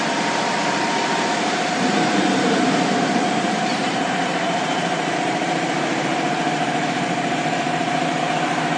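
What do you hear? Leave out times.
Spindle of a 5-axis CNC router running as it machines a round wooden workpiece, a steady whine over a broad cutting noise.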